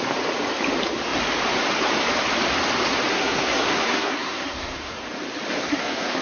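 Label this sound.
water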